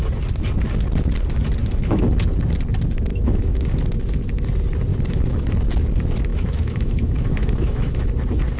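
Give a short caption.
Loud, steady low rumble of a Jeep Liberty KJ driving over a rough snow-covered track, with frequent sharp knocks and rattles from the wheels and body.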